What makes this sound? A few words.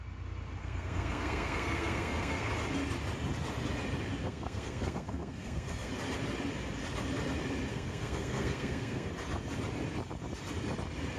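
freight train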